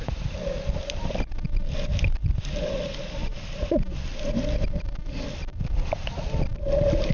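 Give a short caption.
Muffled underwater sound from a camera held just below the surface.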